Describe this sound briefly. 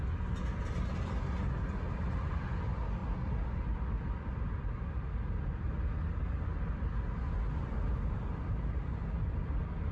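Steady road noise inside a moving car's cabin: engine and tyres on the road, heaviest in the low end and even throughout.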